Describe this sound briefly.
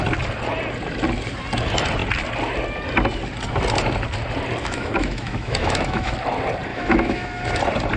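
Oar blades of a single racing scull splashing and churning the water close to the microphone, with irregular splashes over a steady wash of water noise. A constant low rumble of wind on the microphone runs underneath.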